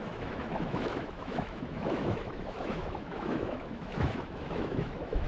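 Shallow seawater sloshing and splashing in uneven swells as a person wades in step by step, with wind buffeting the microphone, strongest near the end.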